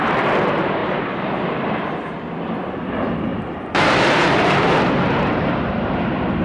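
Jet aircraft flying over, a loud, rough engine noise that jumps suddenly louder and brighter about three and a half seconds in.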